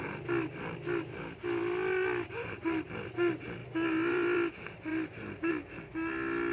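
A child beatboxing with the mouth: short hummed notes in a steady rhythm, three longer held notes, and sharp mouth clicks between them.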